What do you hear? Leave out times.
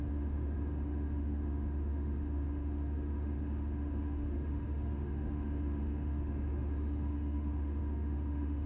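Airbus A320 cabin during climb-out after takeoff: the jet engines and airflow make a steady deep rumble, with steady humming tones over it.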